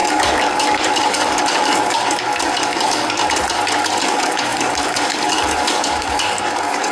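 Commercial planetary stand mixer running at high speed, its wire whisk creaming butter and powdered sugar in the steel bowl: a steady whine over a fast rattling clatter.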